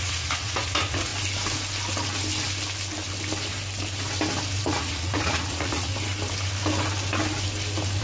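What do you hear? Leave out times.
Diced carrots and potatoes sizzling in hot oil in a stainless steel frying pan, with many short clicks and scrapes as they are stirred. A steady low hum runs underneath.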